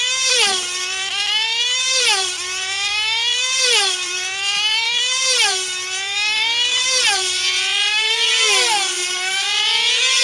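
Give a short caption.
Control-line F2C team-race model aircraft circling, their small 2.5 cc diesel engines running flat out at a high pitch. Several engines overlap, and each one's pitch rises and falls over and over as the planes sweep past on every lap.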